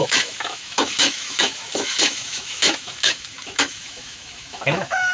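A metal spatula scraping and knocking against a wok, about two strokes a second, as pork and chicken pieces are stirred and fried with a light sizzle. A brief voice-like sound comes near the end.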